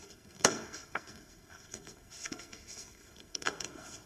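Plastic wingtip light adaptor handled against an aircraft wingtip during a test fit: a sharp click about half a second in, then scattered lighter clicks and knocks over soft rubbing as it is pressed and slid into place.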